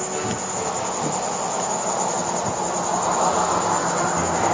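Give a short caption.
Steady high-pitched insect trill, finely pulsing.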